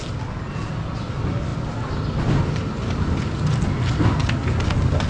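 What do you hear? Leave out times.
Urban neighbourhood ambience.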